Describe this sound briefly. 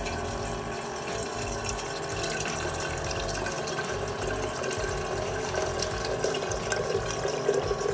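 Water running steadily from a tap into a vessel, filling it.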